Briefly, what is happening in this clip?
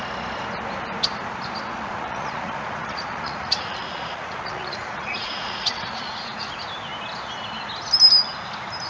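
Male red-winged blackbird giving short, sharp calls, four loud ones spread apart, with fainter chirps between, over a steady background hiss.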